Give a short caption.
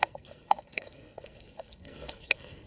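Footsteps hurrying over dirt, with the player's gear jostling against the camera.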